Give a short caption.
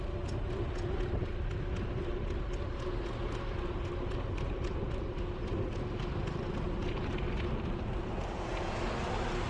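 Wind rushing over a bicycle-mounted GoPro, with steady road rumble as the bike rides along.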